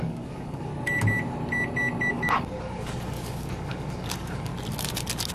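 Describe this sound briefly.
Microwave oven keypad beeping as its buttons are pressed.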